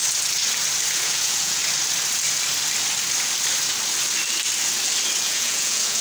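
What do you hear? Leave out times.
Heavy rain falling steadily: an even hiss with a dense patter of drops.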